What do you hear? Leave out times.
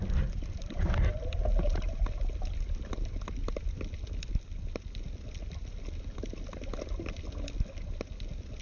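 Water heard from underwater by the camera.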